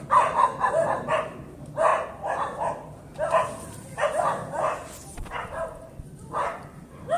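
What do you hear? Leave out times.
Dog barking persistently in quick runs of several barks with short pauses between them: excessive, needless nuisance barking.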